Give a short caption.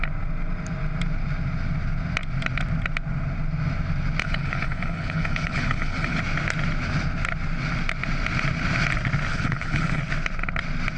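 Ford Ranger pickup driving on a paved road, heard through a camera mounted on the outside of its hood: a steady low rumble of engine and tyres under a rushing hiss of wind across the microphone, broken by frequent short sharp clicks.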